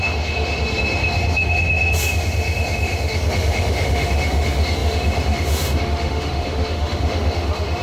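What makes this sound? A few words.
diesel locomotive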